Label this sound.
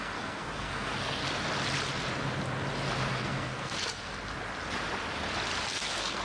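water lapping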